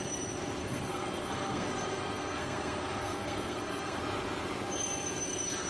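Blue Elephant 1325ATC CNC router running, its spindle and bit cutting a pattern into a board: a steady mechanical hum and hiss with a constant whine. Thin high squealing tones that fall slightly in pitch come at the start and again about four and a half seconds in.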